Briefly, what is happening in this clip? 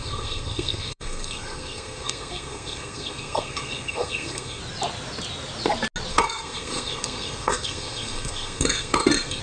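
Chickens clucking over a steady high chirping.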